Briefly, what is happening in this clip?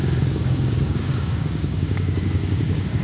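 A motorcycle engine running steadily, a low, even engine sound with a fast pulse and no change in level.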